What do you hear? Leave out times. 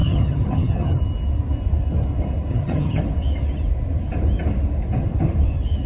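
A Class 484 electric train running along a pier across open water: a steady, distant low rumble. Short bird calls chirp above it.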